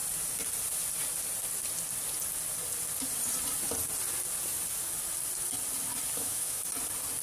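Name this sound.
deep frying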